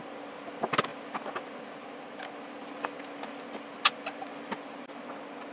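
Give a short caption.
Hardwood chair parts knocking and clicking against each other as a glued curved top rail is fitted onto the legs and slats by hand: scattered light knocks.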